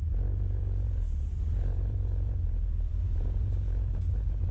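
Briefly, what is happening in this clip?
Motorcycle riding along a road, heard from the bike itself as a steady low rumble of engine and road noise, with a few faint knocks.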